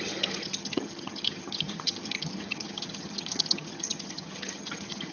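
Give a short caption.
Two ferrets lapping and chewing soft, mushy food from glass bowls: faint, irregular wet clicks and smacks.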